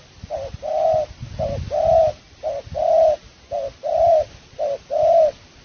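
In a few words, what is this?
dove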